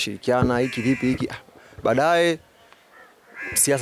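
Only speech: a man talking in Swahili into press microphones, with one long drawn-out syllable about two seconds in and a short pause after it.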